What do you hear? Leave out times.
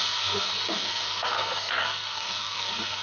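Chopped tomatoes tipped into a hot frying pan of onions, ginger and garlic, sizzling steadily while a wooden spatula stirs and scrapes the pan. A few short knocks of the spatula against the pan.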